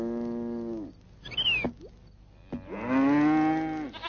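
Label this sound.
moo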